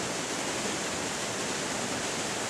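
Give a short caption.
Waterfall pouring down a narrow rock chute: a loud, steady rush of falling water.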